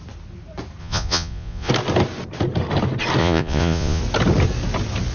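A VCR taking in and starting a tape: after a few faint clicks, a run of mechanical clicks and clunks about one and a half seconds in, settling into a steady tape hiss over a low hum.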